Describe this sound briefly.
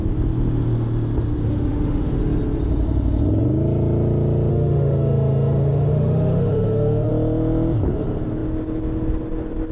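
2021 Aprilia Tuono V4's V4 engine through an SC Project SC1-R carbon slip-on exhaust, heard from on the bike at freeway speed.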